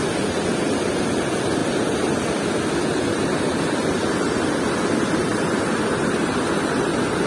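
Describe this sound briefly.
Shallow river water flowing steadily over and around rocks, a constant rushing.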